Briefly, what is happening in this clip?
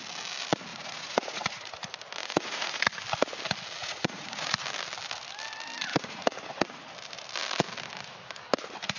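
Fireworks display.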